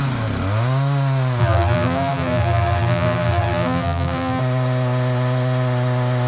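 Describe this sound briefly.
Stihl chainsaw cutting into the base of an oak trunk.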